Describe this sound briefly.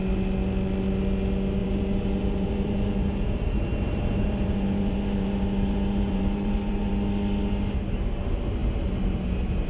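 VW Fun Cup race car's engine running hard under power, heard from inside the cockpit, its note climbing slowly.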